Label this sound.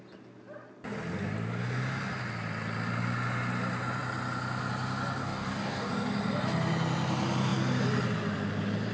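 engine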